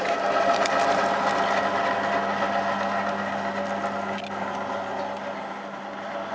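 Electric meat grinder running with a steady motor hum, mincing raw beef fillet through its fine plate; the hum eases slightly past the middle.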